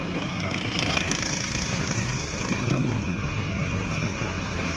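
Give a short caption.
A moving road vehicle's engine running steadily with wind rush, heard from on board, with a faint steady whine throughout.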